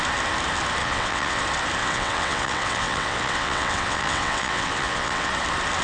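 Steady, even hiss with a faint steady whine: the background noise of a webcam microphone in a quiet room.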